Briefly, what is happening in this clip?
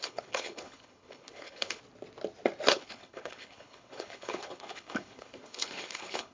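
Plastic wrap crinkling and tearing as it is handled, in short irregular bursts.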